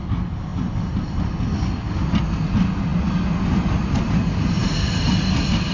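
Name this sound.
train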